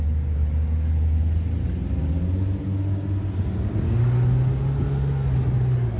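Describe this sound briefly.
Off-road vehicle engine running through the terrain, its revs rising and falling.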